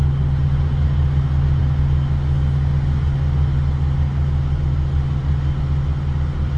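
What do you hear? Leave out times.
Scania OmniCity bus running at speed, heard from inside the passenger saloon: a steady deep engine and drivetrain drone with road noise.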